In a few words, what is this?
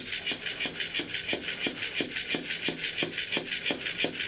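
flopping fish toy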